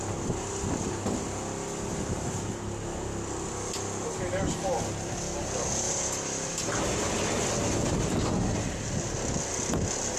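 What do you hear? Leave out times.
Wind and handling noise with scattered clicks.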